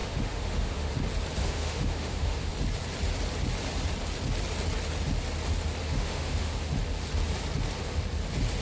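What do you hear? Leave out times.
Heavy rain on a car driving along a highway, heard from inside the cabin: a dense, steady hiss over a constant low rumble.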